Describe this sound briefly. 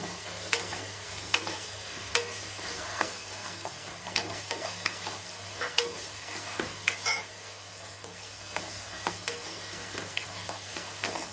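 Onion-tomato masala frying in ghee and oil in a pan, a steady sizzle, while a spatula stirs it, knocking and scraping against the pan in many small irregular clicks.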